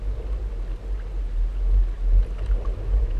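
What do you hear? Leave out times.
Water rushing and gurgling along the hulls of a Hobie Tandem Island sailing trimaran under way, with gusty wind buffeting the microphone in a steady, uneven low rumble.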